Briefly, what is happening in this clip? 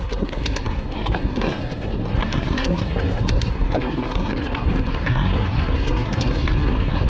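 Mountain bike ridden over rough ground: tyre rumble and frame rattle with frequent knocks.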